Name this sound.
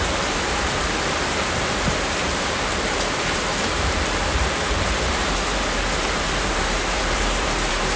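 rain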